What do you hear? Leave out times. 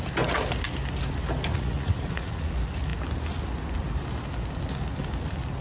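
Meat grilling over charcoal, with dripping fat catching fire.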